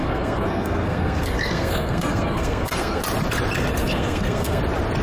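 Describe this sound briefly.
Badminton rally: sharp clicks of rackets striking the shuttlecock, with brief squeaks of shoes on the court, over steady arena crowd noise.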